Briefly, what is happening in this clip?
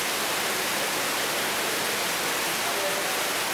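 Steady rush of churning water in an indoor fish-farming tank, an even, unbroken noise, with a faint murmur of voices underneath.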